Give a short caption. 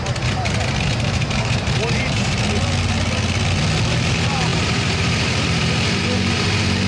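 Modified pulling tractor's engine at full throttle pulling the sled.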